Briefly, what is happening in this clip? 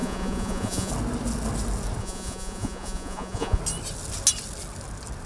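Steady low rumble of street traffic.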